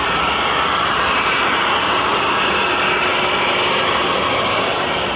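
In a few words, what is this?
jet engine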